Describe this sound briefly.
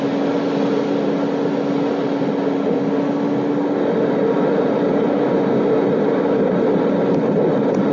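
A car driving at steady speed: engine and road noise with a steady droning hum.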